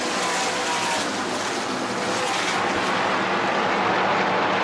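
NASCAR Craftsman Truck Series V8 race engines running at speed as a pack of trucks goes by, a loud, steady, many-engine drone.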